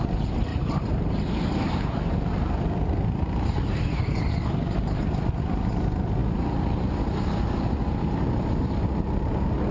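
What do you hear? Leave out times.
Go-kart engine heard from on board, running hard as the kart laps, its pitch rising and falling as the driver accelerates and lifts through the corners.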